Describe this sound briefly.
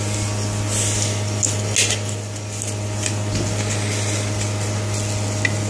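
A steady low hum with three short, sharp clicks spread through it, the sound of small objects being handled.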